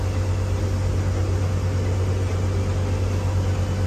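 Motor launch's engine running at cruising speed, a constant low drone with a steady rushing noise of water and air around the boat.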